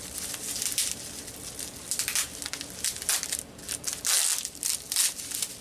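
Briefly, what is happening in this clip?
Plastic bubble wrap crinkling and crackling as it is pulled apart and unwrapped by hand, with many small irregular crackles.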